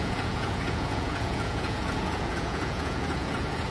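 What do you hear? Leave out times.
WDM3A diesel locomotive's ALCO 16-cylinder engine running steadily as it hauls a passenger train out.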